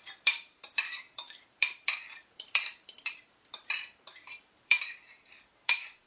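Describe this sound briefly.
Butter sizzling steadily as it melts in a hot non-stick frying pan.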